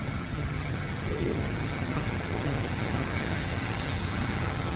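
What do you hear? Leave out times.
Northern Class 155 Sprinter diesel multiple unit pulling away and passing close by, its underfloor Cummins diesel engines running under power with a steady low note.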